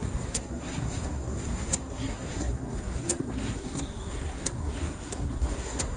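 Outdoor park ambience: a steady low rumble with irregular sharp clicks, and a faint bird call about three and a half seconds in.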